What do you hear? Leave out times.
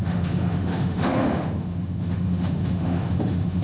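Cat excavator's diesel engine running steadily, with repeated clanks and rattles of irrigation pipes as its grapple moves a bundle of pipe over the loaded trailer.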